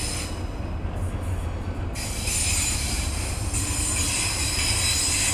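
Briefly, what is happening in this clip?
Intermodal freight train's container wagons rolling past close by, a steady low rumble of wheels on rail.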